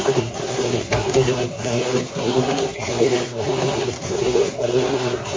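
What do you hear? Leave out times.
Electrolux Turbo Flex LQ11 top-loading washing machine agitating: the agitator churns the laundry back and forth through the wash water.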